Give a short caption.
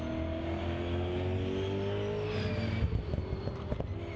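BMW M3 E92 race cars' V8 engines run hard past the track, revving up through the gears and dropping on the lift-offs, the pitch climbing and falling again and again.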